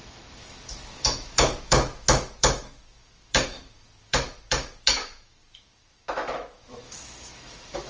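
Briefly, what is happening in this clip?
Claw hammer driving nails into a wooden beehive frame.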